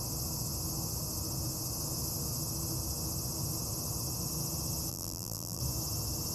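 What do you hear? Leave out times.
Dense chorus of summer insects: a continuous high-pitched buzz that never breaks, over a low steady background rumble.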